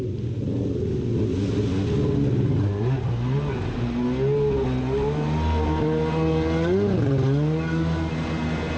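Jet ski engine revving, its pitch rising and falling and then holding steady at speed, over the rush and splash of surf water.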